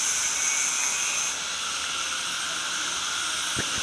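A steady high-pitched hiss, with one short click about four seconds in.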